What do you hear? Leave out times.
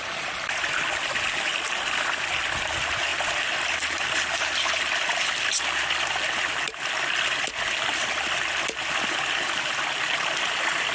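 A large curved chopping knife striking through raw chicken into a wooden log block, about ten single sharp chops at uneven intervals. Under them runs the steady rush of a small stream.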